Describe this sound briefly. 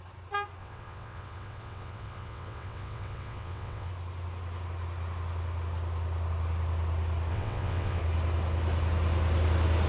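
A passing train's rolling noise fades away.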